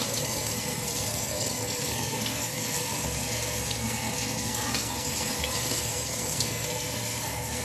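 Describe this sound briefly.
Kitchen faucet running steadily, the stream splashing onto chopped napa cabbage in a stainless steel mesh colander as hands rinse the leaves.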